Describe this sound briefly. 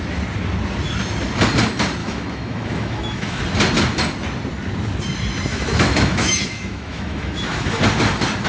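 Double-stack intermodal container train rolling past on its well cars: a steady rumble.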